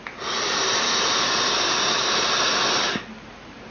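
A drag of about three seconds on a Vaporesso Switcher box mod fitted with an Aspire coil head: a steady hiss of air drawn through the firing atomizer, starting about half a second in and cutting off sharply.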